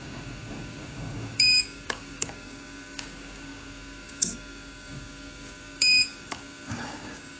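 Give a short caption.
Battery-powered spot welder firing on nickel strip and 18650 cells.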